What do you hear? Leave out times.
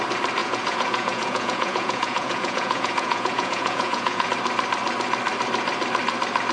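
Metal lathe running steadily, turning down the outside of a steel tube held between the chuck and a tailstock-supported mandrel, with a fast, even mechanical clatter.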